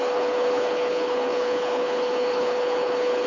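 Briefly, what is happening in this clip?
Mosquito backpack vacuum cleaner running: a steady motor whine over rushing airflow, measuring about 76 dB at the wearer's ear.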